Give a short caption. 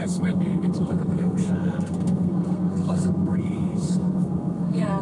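Steady engine and road drone inside a moving car's cabin, with a voice heard over it at times.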